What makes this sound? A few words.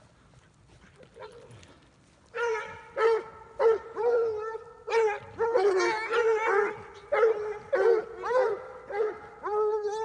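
dog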